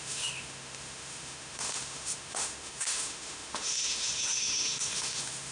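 RV power cord being picked up and coiled by hand, with a few sharp knocks about one and a half to two and a half seconds in. A songbird chirps at the start and trills rapidly a little past the middle, over a steady low hum.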